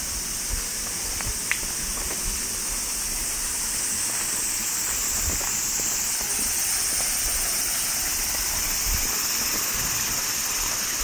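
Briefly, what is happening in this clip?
A summer cicada chorus.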